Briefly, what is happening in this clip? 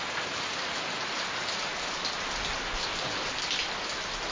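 Steady rain falling, with scattered louder drops striking close by.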